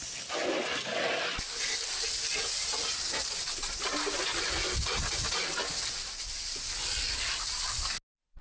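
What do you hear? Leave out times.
Water spraying hard from a garden hose nozzle onto a car's engine bay: a loud, steady hiss.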